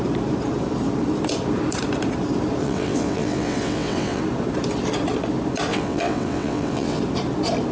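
Light plastic clicks and taps from hands handling a clear plastic enclosure and its snap-on mesh lid: about six scattered clicks, the sharpest two close together about six seconds in, over a low steady room hum.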